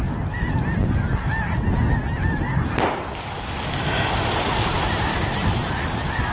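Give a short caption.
A large flock of geese honking continuously, a dense chorus of overlapping calls.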